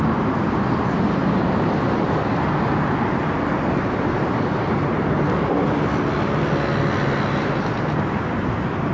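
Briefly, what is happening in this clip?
Steady city road traffic noise.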